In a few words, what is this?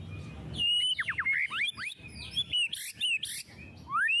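shama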